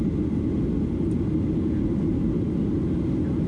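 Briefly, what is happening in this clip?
Steady low rumble of a Boeing 737-800's CFM56-7B engines and airflow heard inside the cabin in flight, unchanging throughout.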